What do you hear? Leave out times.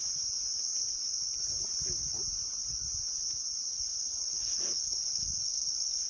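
Steady high-pitched drone of an insect chorus over a low outdoor rumble.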